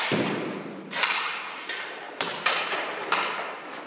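A series of sharp hockey knocks and thuds in an echoing rink: a puck and a goalie's pads and stick hitting each other and the floor, about six hits spread over four seconds, the first followed at once by a heavy low thud.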